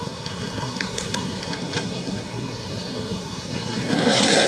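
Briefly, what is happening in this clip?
Toy fire truck rolling down a plastic playground slide.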